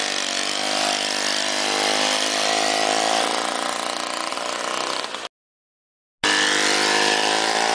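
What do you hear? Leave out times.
Small engine of a monowheel running.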